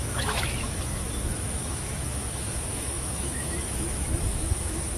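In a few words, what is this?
footsteps in water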